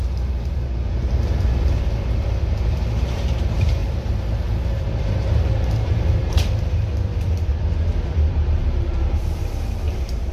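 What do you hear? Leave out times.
Scania N230UD double-decker bus's five-cylinder diesel engine and driveline heard from the upper deck as the bus drives along: a steady low rumble with a faint whine that rises and falls as it speeds up and slows.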